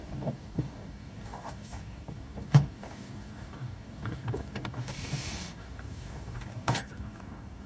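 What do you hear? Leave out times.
Light plastic clicks and rattles from hands working the headlight's H7 dipped-beam bulb connector and retaining clip.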